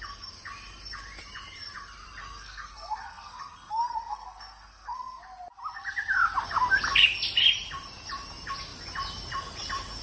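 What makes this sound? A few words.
birds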